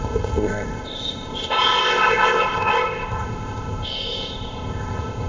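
A vehicle horn honking twice at a steady pitch: a held blast of a little over a second about one and a half seconds in, then a shorter toot about three and a half seconds in.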